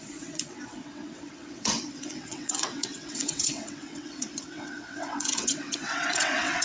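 Sharp metallic clicks and ticks of a lock pick and tension wrench working the pins inside a pin-tumbler cylinder lock, coming irregularly and bunching together in places; a fainter, more continuous sound comes in near the end.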